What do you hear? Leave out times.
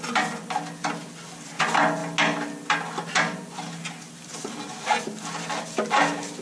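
Irregular metallic clicks, clinks and scrapes of hand tools and parts against the exhaust pipes as the O2 bung plug is unscrewed and a wideband oxygen sensor is threaded in by hand, over a steady low hum.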